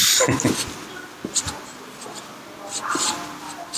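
Rustling and scratching noises heard over a telephone line: a loud burst of rustling right at the start, then fainter rustles and a few small clicks.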